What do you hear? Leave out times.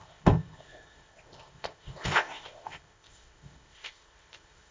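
Cardboard trading-card hobby box being slit open and handled on a table.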